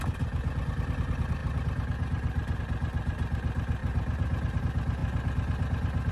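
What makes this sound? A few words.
engine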